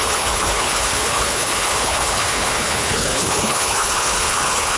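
US STEAM Blue Evolution S+ commercial steam vacuum running with steam and vacuum on together: a steady hiss of steam from the extraction nozzle over the drone of the vacuum motor. A brief click comes about three seconds in, after which it runs a little louder.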